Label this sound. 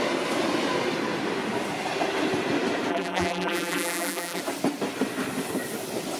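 passenger train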